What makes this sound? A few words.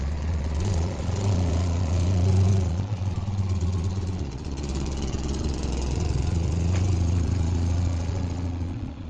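car engine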